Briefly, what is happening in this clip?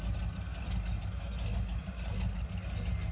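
Ford Bronco's engine running steadily at low revs.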